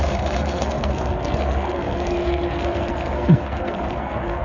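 A steady rushing rumble and hiss, with one short falling yelp from a small dog about three and a half seconds in.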